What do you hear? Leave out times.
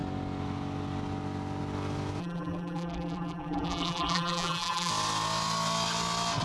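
BMW E92 M3's S65 V8 through a straight-piped titanium exhaust with cat deletes and an X-pipe: first running steadily under way, rising in pitch as it accelerates.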